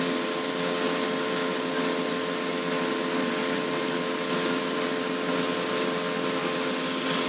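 SMD hot air rework gun blowing steadily, its fan giving an even rushing hum with a few fixed tones, as it heats the solder of a phone's charging jack to desolder it from the board.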